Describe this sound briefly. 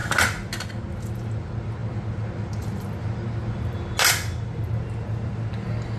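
Steel spoon clinking and tapping against a plate while scooping minced meat into a hollowed brinjal. A few separate sharp taps.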